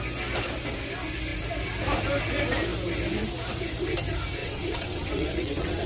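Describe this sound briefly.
Thin-sliced meat sizzling steadily on a tabletop Korean barbecue gas grill, with a few light clicks of metal tongs as it is spread and turned. Murmured voices sit underneath.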